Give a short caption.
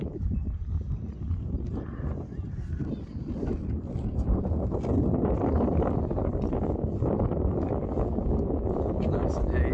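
Wind noise on the microphone, a steady low churning that runs throughout, with indistinct voices of people nearby.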